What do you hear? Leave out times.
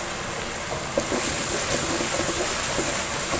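Sliced onions and whole spices frying in hot oil in an aluminium pot.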